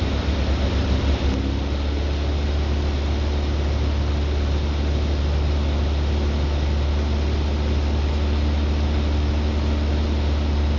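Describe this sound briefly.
Vans RV light aircraft's piston engine and propeller droning steadily inside the cockpit during approach and landing.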